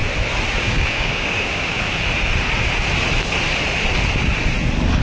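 Muddy floodwater rushing and churning around a bridge pillar in a steady hiss, with heavy wind buffeting the microphone.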